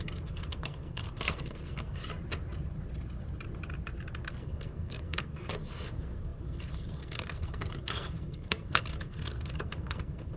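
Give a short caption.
Handheld scissors cutting paper: a faint, irregular run of short snips as a paper template is cut out.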